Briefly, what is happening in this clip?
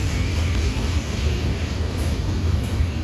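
Freight cars of a CSX manifest train rolling past on the track: a steady heavy rumble of steel wheels on rail with a noisy clatter over it.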